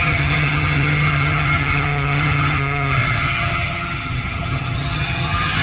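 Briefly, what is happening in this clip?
Polaris snowmobile engine running as the sled travels along the trail.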